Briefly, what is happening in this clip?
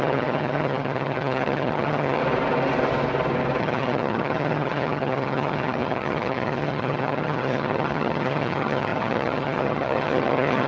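Helicopter running steadily as it carries a 200-metre length of plastic pipe slung beneath it: a steady drone with many pitches.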